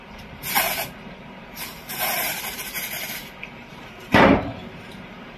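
Aerosol can of Batiste dry shampoo sprayed onto a wig's roots in two hissing bursts, a short one and then a longer one of about a second and a half. A single loud knock follows about four seconds in.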